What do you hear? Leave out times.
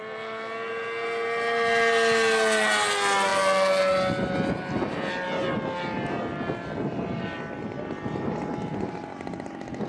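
Propeller engines of racing RC model airplanes, a nitro glow-fuel plane and a large gas-engined plane, running at full throttle.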